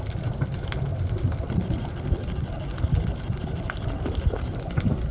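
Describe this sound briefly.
Underwater sound picked up by a camera held under the water: a steady low rumble of moving water against the camera, with irregular knocks and clicks several times.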